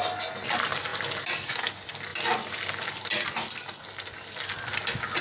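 A spatula stirring thick, simmering potato and soya-chunk gravy in a metal kadai, knocking sharply against the pan about four times, over a steady bubbling sizzle.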